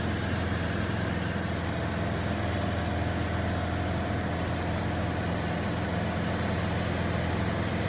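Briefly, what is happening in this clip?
Steady drone of a light propeller aircraft's piston engine heard from close by, a constant low hum with overlaid engine tones and airflow hiss that holds the same level throughout.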